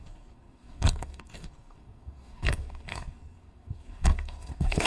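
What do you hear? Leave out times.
Clear red slime handled by fingers and hands: sparse soft clicks and pops as it is poked.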